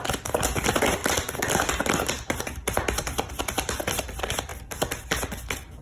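A tarot deck being shuffled by hand: a dense, fast run of card clicks and flicks that stops shortly before the end.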